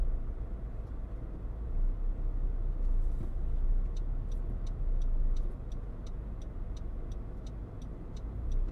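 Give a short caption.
Car driving along a road: a steady low rumble of road and engine noise.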